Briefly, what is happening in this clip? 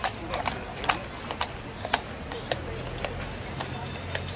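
Shod hooves of a Household Cavalry horse clip-clopping on stone paving as it walks away.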